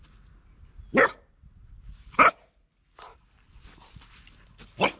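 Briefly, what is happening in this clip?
A five-month-old border collie puppy barking.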